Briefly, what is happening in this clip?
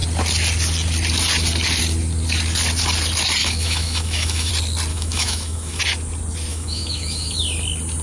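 Outdoor ambience with a steady low hum and intermittent rustling of fig leaves and handling noise as the camera moves through the tree.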